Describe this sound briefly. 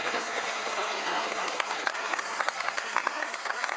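Audience applauding.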